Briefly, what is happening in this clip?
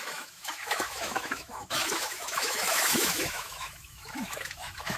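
Water splashing again and again as a wooden pole is jabbed and thrashed into a shallow rocky stream, in uneven bursts.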